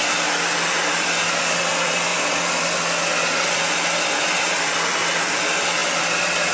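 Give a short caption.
A 500-degree heat gun blowing steadily, with an even rush of air and a low motor hum, heating a prefabricated foot orthotic until it is soft enough to mold.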